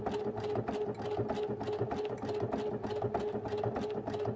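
Electric sewing machine running at a steady speed while sewing a satin (close zigzag) stitch: an even, rapid ticking of the needle over a steady motor hum.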